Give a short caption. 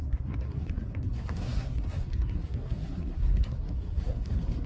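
Cats eating close by, their chewing making many small irregular clicks, over a steady low rumble.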